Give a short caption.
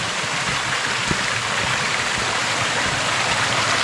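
Mountain stream rushing over rocks.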